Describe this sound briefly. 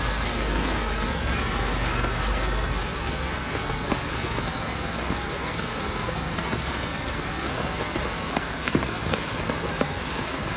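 Steady rain falling on wet ground, with a car's engine running low underneath. A few sharp taps of dripping water break in now and then.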